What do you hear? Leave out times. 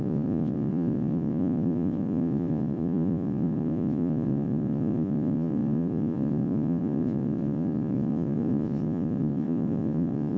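Steady low rumble of an Airbus A320's IAE V2500 engines, heard inside the passenger cabin as the aircraft taxis.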